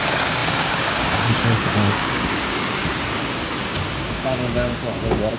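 Steady rushing hiss of small waterfalls, fading somewhat in the second half. Faint voices come in near the end.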